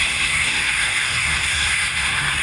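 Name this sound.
wind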